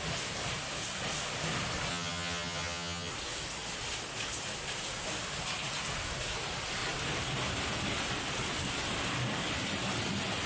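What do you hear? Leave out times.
Pressure washer running and spraying a jet of water onto a surface.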